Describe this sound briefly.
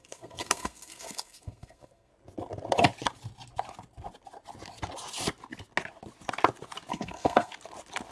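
Wrappers of 2020 Bowman baseball card packs being torn open and crinkled, in irregular spells with short pauses between them.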